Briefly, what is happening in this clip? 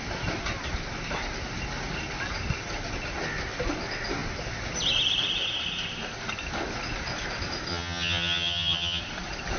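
Steady rushing noise.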